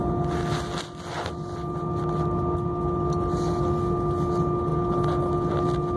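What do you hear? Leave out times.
Aeroplane drone: a steady hum with several held tones over a low rumble.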